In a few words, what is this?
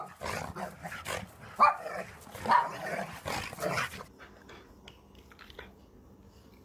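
dog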